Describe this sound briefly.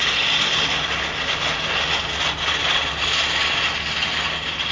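A Boeing 777's twin jet engines roar as the airliner rolls down the runway.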